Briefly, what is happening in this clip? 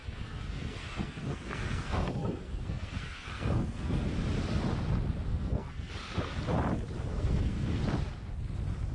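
Wind buffeting a helmet camera's microphone with a heavy low rumble, as skis hiss and scrape over wind-crusted snow in irregular swooshes through the turns.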